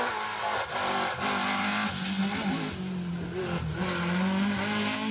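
Rally-prepared Mk2 Ford Escort with a 2.4-litre XE four-cylinder race engine, driven hard past at full throttle, its engine note dropping and climbing again several times as it shifts gear. It is loudest as the car passes, just after the middle.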